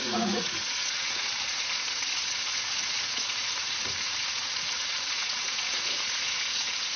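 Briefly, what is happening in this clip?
Thin slices of beef sirloin frying in a wok in soy sauce and margarine, with a steady sizzle, turned now and then with metal tongs.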